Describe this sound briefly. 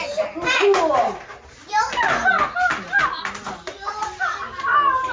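Several young children chattering and calling out over one another, with a few sharp knocks scattered through.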